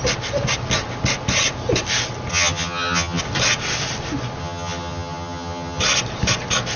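Marker pen writing on paper: a quick run of short scratchy strokes, with a lull of over a second past the middle before the strokes resume.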